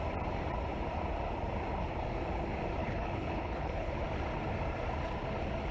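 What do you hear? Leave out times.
Passenger train running at speed along the line: a steady, loud rumble and rush of wheels on track.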